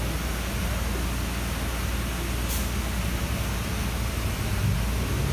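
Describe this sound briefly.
Cabin sound of a New Flyer Xcelsior XN40 transit bus under way: its Cummins L9N natural-gas engine and Allison transmission running with a steady low rumble and road noise.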